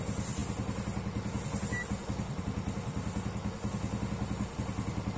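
Motorcycle engine idling steadily with a fast, even pulsing beat. A brief high beep sounds about one and a half seconds in.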